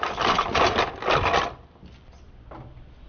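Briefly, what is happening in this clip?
Plastic electrical boxes clattering as a hand rummages through a cardboard box of them.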